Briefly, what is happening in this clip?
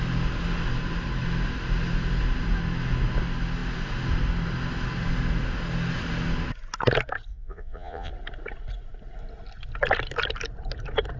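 Speedboat running fast across open water.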